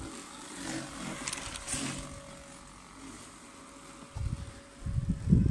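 Worx Landroid robotic lawnmower driving across grass and mowing normally, its electric motors giving a faint steady hum. A much louder low rumble comes in about four and a half seconds in.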